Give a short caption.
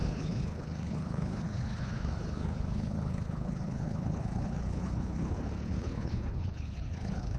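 Go-kart's small engine running hard as the kart laps, heard from onboard: the engine note rises and falls with the throttle, dropping briefly now and then, with road and wind rumble on the kart-mounted camera.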